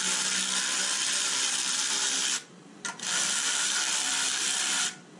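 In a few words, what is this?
cordless drill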